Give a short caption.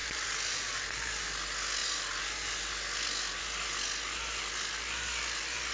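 Steady sanding of cured body filler on a car body panel: a continuous abrasive scratching of paper on filler.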